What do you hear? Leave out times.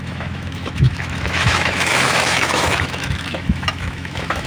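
Footsteps crunching on a dirt and gravel track.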